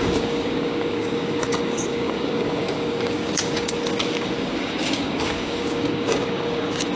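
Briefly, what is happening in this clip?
Utility knife trimming excess vinyl film off the edge of a shelf: faint scattered clicks and scratches of the blade and handling, over a steady background hum.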